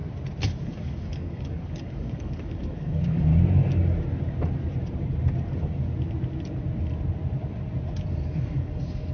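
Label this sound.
car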